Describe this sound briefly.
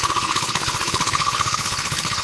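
Small engine running steadily while it drives a belt-driven chaff cutter's flywheel and blades as green fodder is fed in to be chopped.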